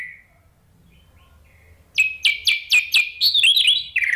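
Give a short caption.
Orange-headed thrush singing.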